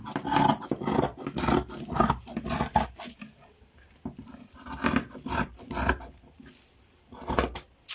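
Fabric scissors cutting through folded herringbone cloth around a paper pattern, an irregular run of snips with short pauses.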